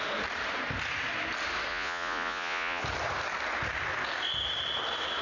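Referee's whistle blown once as one steady high tone lasting about a second near the end, the signal to serve in a volleyball match. Before it, a few dull thumps on the wooden gym floor over a steady hiss of hall noise.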